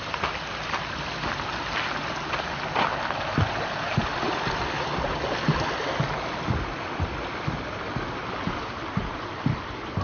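Steady rush of running water from a stream, swelling in the middle, with soft footstep thumps about once or twice a second.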